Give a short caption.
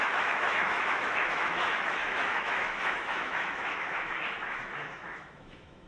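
Audience applauding.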